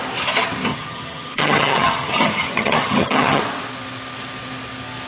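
Knocks and clatters from handling the Jet wet sharpener's accessory drawers and the accessories in them. A few sharp knocks come about one and a half seconds in, then smaller clicks and one more knock a little after three seconds.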